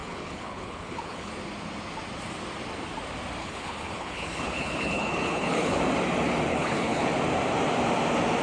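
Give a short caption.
Street traffic.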